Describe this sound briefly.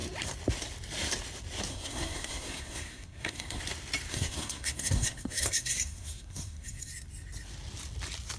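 Stainless steel wood gasification camp stove being handled and its pieces fitted together: scattered metal clinks and scrapes among knocks.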